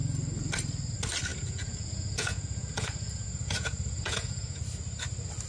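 Sharp, irregular chopping strikes, a dozen or so in a few seconds, as a hoe bites into the ground. A steady high drone of insects runs underneath.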